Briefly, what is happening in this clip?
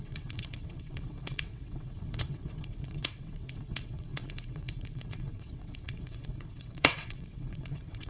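Wood campfire burning.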